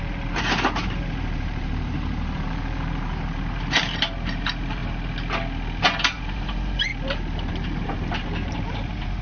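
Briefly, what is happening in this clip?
Komatsu PC30 mini excavator's diesel engine running steadily as it digs.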